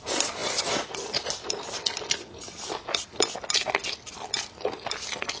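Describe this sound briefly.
Close-miked eating: a person chewing a mouthful with wet mouth sounds and crunches, while wooden chopsticks click and scrape irregularly against a ceramic bowl.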